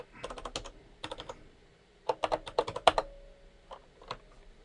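Computer keyboard typing in several short bursts of rapid keystrokes with brief pauses between them.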